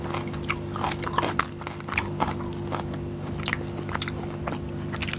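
Close-miked eating of tandoori chicken: the meat torn apart by hand and chewed, with many short, sticky clicks and crunches. A steady low hum runs underneath.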